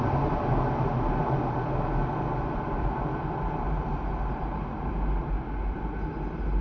Fisksätra, Nacka, Suède - Passage du train
1 May 2013, ~17:00